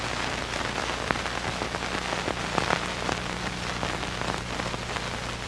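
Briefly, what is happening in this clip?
Hiss and crackle of an old optical film soundtrack, with a steady low mains hum under it and scattered small clicks.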